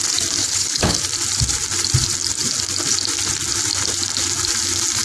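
Sliced raw onions sizzling steadily in hot vegetable oil in a metal pan as a wooden spoon stirs them, with a few soft knocks about one and a half seconds in.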